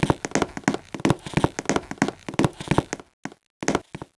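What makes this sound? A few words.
tapping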